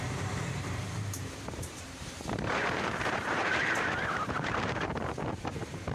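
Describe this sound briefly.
Boat engine running with a steady low hum over the wash of the sea.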